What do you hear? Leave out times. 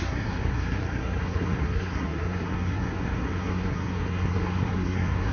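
Diesel engine of a semi truck hauling a loaded dump trailer, idling steadily.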